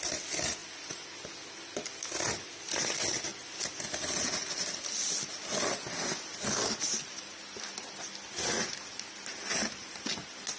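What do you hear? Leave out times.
Plastic strapping on a cardboard box cut with scissors and the box handled open: irregular snips, scrapes and knocks of cardboard.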